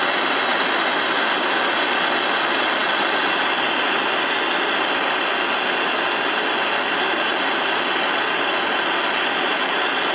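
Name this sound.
propane torch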